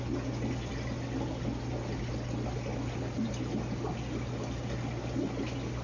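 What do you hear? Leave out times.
Circulating water in a large overflow aquarium, running and splashing steadily with small irregular flickers, over a steady low hum.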